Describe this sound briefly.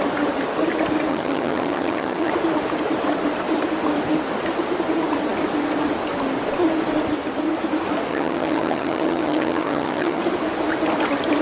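Steady sound of running water, like a flowing stream, with a low steady drone underneath.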